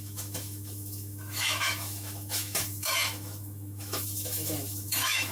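A cooking utensil scraping and clinking against a frying pan while a pancake is turned and lifted: a few short scrapes and clicks, the sharpest about two and a half seconds in, over a steady low hum.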